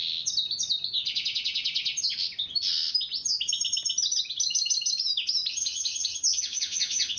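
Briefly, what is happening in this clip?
European goldfinch singing: a continuous, rapid run of twittering notes, trills and buzzy passages without a break.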